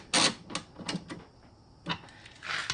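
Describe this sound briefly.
Small metal clinks.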